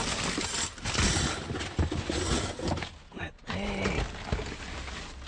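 Plastic wrapping film and bubble wrap crackling and rustling as gloved hands dig through packaging waste, in a dense, irregular run of crinkles and small knocks.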